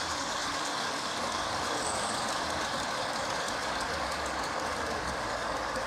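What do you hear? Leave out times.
Gauge 1 model coal wagons rolling steadily along garden-railway track and over a girder bridge: an even rumble of small metal wheels on the rails, with faint clicks.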